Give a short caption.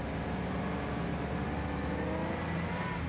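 Off-road trial car's engine revving hard under load as the car climbs over a rock ledge.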